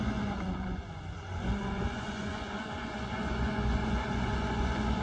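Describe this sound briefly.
Heavy earthmoving machine's diesel engine running steadily and loudly.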